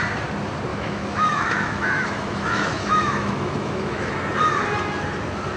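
Crows cawing: a loose series of short, harsh caws, about eight over several seconds, over a steady background hiss.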